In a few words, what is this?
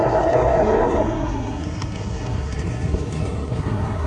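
train horn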